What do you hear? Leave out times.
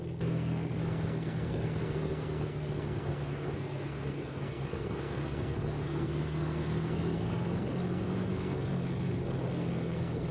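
A vehicle engine running at a steady speed, its pitch drifting only slightly, under a constant rushing hiss of wind or road noise. The sound changes abruptly a few times, as at cuts.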